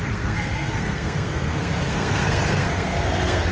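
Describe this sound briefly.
Heavy street traffic of many motor scooters and motorcycles riding past among cars.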